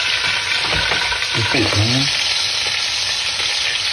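Hot oil sizzling steadily in a pot of browned hamburger patties, with a metal spatula scraping and lifting the patties out. Sliced onions go into the sizzling oil near the end.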